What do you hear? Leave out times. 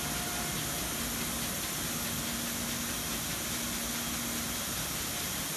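Muratec 802HR automatic cone winder and mill machinery running: a loud, steady hiss of air and machine noise.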